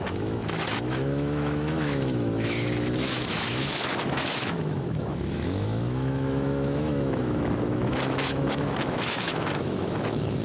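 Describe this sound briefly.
Pit bike engines racing, their pitch rising and falling again and again as the throttle is opened and closed.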